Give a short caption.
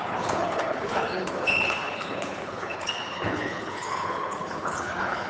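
Table tennis balls clicking on tables and bats from games at other tables, many short irregular pings echoing in a large sports hall under steady background chatter.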